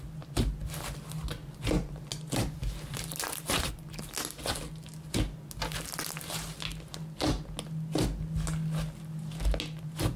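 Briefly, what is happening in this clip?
Hands kneading and pressing a large lump of clear slime mixed with makeup and glitter: a run of irregular sticky clicks and pops, with a few longer hissing squelches.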